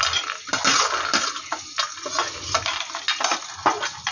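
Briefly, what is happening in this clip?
Steel spoon scraping and clinking against a steel plate and a steel mixer-grinder jar as roasted peanuts and onion pieces are scooped in, many short irregular clinks. A soft frying sizzle runs underneath.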